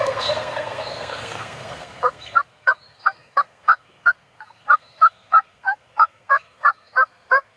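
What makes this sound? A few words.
turkey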